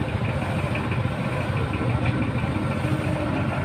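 Engine idling steadily, a low, even rumble.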